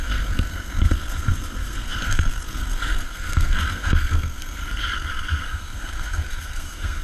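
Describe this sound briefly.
A snowboard riding fast through off-piste powder, with wind rushing over the microphone as a low rumble. Irregular thumps come as the board hits bumps in the snow.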